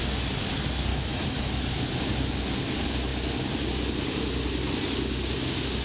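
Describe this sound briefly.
Twin Cummins VT-1710 V-12 twin-turbo marine diesels running steadily at cruising speed, about 1200 rpm, with a low even throbbing beat, heard out on deck and at the stern by the exhaust pipes.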